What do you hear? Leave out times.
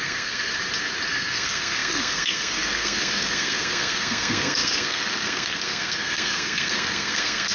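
Battered green chillies deep-frying in hot oil in an iron karahi.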